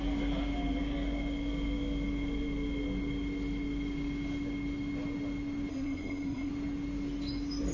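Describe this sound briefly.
C151B MRT train braking into a station.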